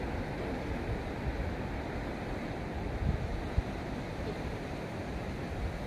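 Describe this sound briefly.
Wind gusting on the microphone over a steady hiss of sea surf, with uneven low rumbles from the gusts.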